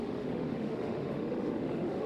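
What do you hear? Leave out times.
ML90 metro train heard from inside the car, accelerating away from a station into the tunnel.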